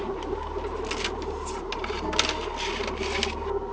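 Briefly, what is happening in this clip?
A steady, low, eerie ambient drone with a sustained tone over a deep hum, typical of a horror-film underscore.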